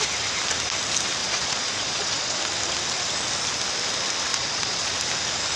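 Water dripping after rain: a faint steady hiss with scattered light ticks, and one sharp click about half a second in.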